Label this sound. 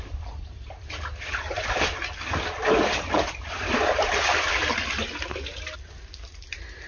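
water splashing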